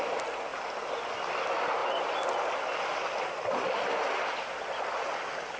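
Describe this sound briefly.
African elephant wallowing in a shallow mud pool, sloshing and splashing water and mud.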